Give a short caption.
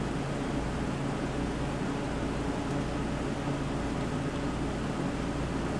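Steady even hiss with a faint low hum and no distinct tool sounds: workshop room tone.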